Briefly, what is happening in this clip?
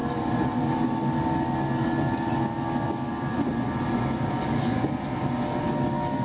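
JR East 115 series EMU running under power, its MT54 traction motors whining in several steady tones over a low running rumble, with short clicks from the wheels on the rails. The whine is the motors working to climb a grade.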